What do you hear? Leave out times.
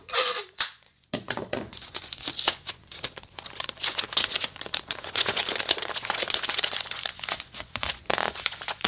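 Clear plastic grow bag of mushroom substrate crinkling and rustling as hands squeeze the air out and fold its top down, in irregular crackly bursts throughout.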